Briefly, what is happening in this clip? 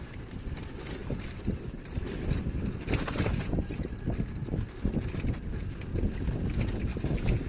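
An open rickshaw van bumping along a rough village road: a steady jolting rumble and rattle from the wheels and body, with wind on the microphone.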